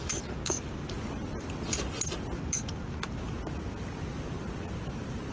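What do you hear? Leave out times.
Metal spoon clinking against a stainless steel camping pot while scooping cooked rice.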